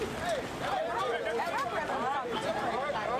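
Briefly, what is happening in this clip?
Several people talking and chattering over one another, with a steady low engine hum underneath.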